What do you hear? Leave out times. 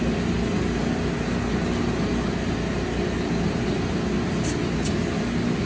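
A steady low background hum, with a few faint light clicks and rustles as a magnetic oil drain plug caked in metal sludge is handled and wiped on a shop towel.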